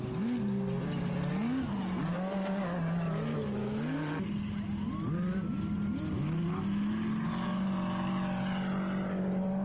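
Off-road race buggy engines revving up and down as the vehicles drive the dirt course, over a steady low engine drone. The sound changes abruptly about halfway through.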